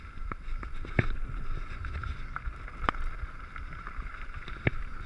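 Mountain bike rolling downhill over a rough gravel track: wind rumbling on the helmet camera's microphone, with scattered sharp knocks and rattles from the bike over the bumps.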